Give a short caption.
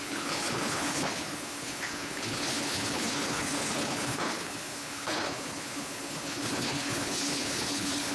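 A 1-ton closed-die forging hammer striking hot steel in its dies with sharp, ringing blows at irregular intervals.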